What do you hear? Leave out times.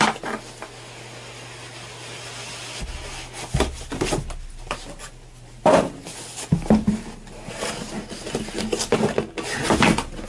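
Cardboard graphics-card box being handled and opened: cardboard sliding and rubbing, with a few sharp knocks against the desk.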